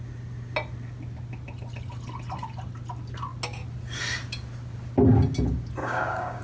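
Bourbon poured from a glass bottle into a tumbler, then a loud knock about five seconds in as the glass bottle is set down on a wooden dresser, followed by a short sip.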